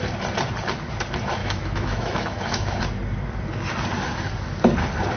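A plastic spatula stirring a thick, bubbling melon-seed and sugar-syrup mixture in a frying pan, with irregular scraping and tapping against the pan and two sharper knocks near the end.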